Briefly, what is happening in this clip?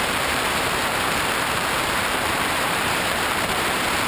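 Steady, loud rush of airflow over a GoPro camera mounted on a Hobbyking Bixler RC plane in flight.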